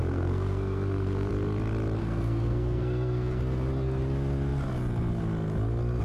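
Honda CRF125F's single-cylinder four-stroke engine running hard at steady revs while the dirt bike is ridden along a straight. Its pitch holds level, then dips briefly about four and a half seconds in and again near the end.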